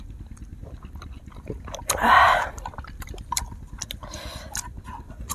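Close-miked eating sounds: scattered small wet clicks of chewing and mouth noises, with a loud breathy burst about one and a half seconds in and a softer one near the end.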